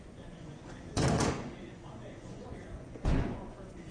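Two loud slams from a 2011 Chevrolet Cruze's body, about two seconds apart, each a short deep thud.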